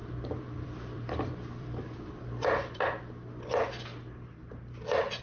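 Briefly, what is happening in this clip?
Kitchen knife chopping sweet potatoes into chunks on a wooden cutting board.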